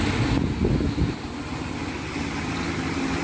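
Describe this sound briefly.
KATO excavator's diesel engine running steadily.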